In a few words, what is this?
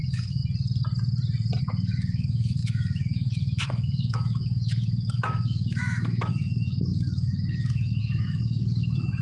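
insect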